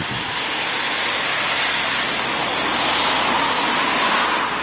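Steady hiss of rain falling on the wet ground and foliage, swelling a little for a second or so past the middle.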